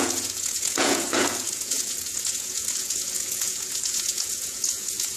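Gobindobhog rice frying in ghee in a nonstick wok over a low flame: a steady, crackling sizzle. A wooden spatula gently turns the rice, with two soft stirring scrapes, one at the very start and one about a second in.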